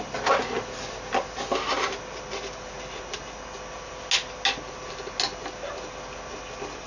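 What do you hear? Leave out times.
Irregular light clicks and taps of metal parts being handled as a grinder's angle-setting fixture is adjusted and its screws are worked, with a few sharper knocks among them.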